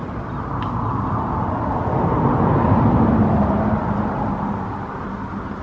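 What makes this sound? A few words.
vehicle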